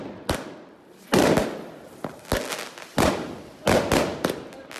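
Fireworks going off in quick succession: about eight loud bangs, unevenly spaced, each trailing off in a short echo.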